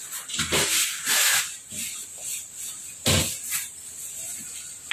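Whiteboard duster rubbing across a whiteboard as it is wiped clean, in soft swishes, with two sharp knocks, one past the middle and one near the end.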